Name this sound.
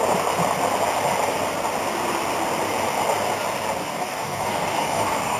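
passenger train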